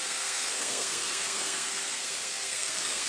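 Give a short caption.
A pressure washer spraying water against the underside of a vehicle hood, rinsing off degreaser.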